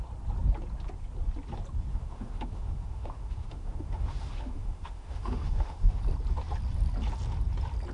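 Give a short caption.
Wind buffeting the microphone in an uneven low rumble, with small waves lapping and knocking against a boat's hull.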